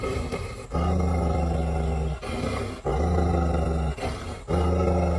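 Labrador retriever growling low at its own reflection in a mirror: three long, steady growls with short pauses between them, the first starting about half a second in.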